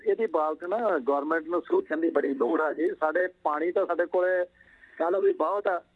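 Speech only: a man talking over a telephone line, with a short pause about five seconds in.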